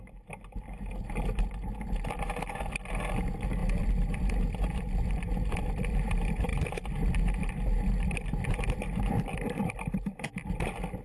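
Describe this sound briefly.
Wind buffeting the microphone of a camera on a mountain bike riding down a rocky dirt track, mixed with the rattle and clatter of the bike over loose stones.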